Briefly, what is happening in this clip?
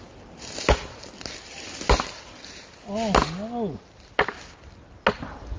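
Sledgehammer driving two steel splitting wedges into a log round to split it.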